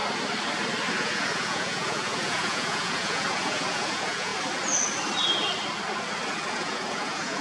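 Steady outdoor background hiss with no clear single source, and two short high chirps a fraction of a second apart about five seconds in.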